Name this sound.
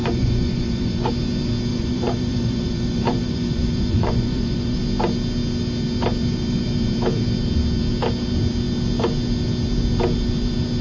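clock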